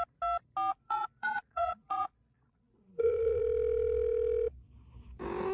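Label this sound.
phone tones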